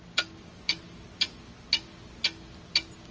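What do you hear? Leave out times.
Steady mechanical ticking.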